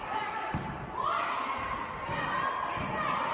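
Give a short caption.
Volleyball rally on an indoor court: the ball struck with a few sharp thuds while players and spectators shout and cheer.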